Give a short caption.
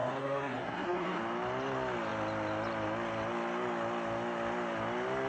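Two-stroke chainsaw running steadily while cutting river ice to free boats, its pitch wavering slightly up and down as the chain bites.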